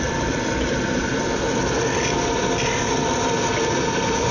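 Gallmeyer & Livingston surface grinder running, its grinding wheel spinning while the hydraulic power feed moves the table back and forth. It makes a steady whirring hum with a hiss, and a few brief louder swishes come about two seconds in and near the end.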